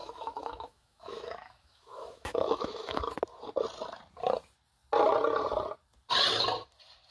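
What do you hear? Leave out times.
A person's voice doing werewolf roars and growls.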